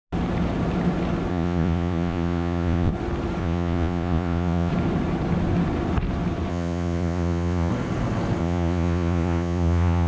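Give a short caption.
Hagie STS 12 self-propelled applicator running steadily through the field: the diesel engine drones and the Montag air-delivery system blows the nitrogen out along the boom.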